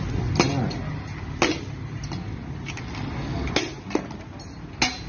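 Confiscated aftermarket motorcycle exhaust (knalpot brong) being smashed on pavement. Several sharp metallic clanks ring out at irregular intervals, with the loudest about half a second, a second and a half, nearly four, and five seconds in.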